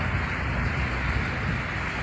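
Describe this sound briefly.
Vehicle driving along a rain-soaked street: steady rumble with the hiss of tyres through standing water.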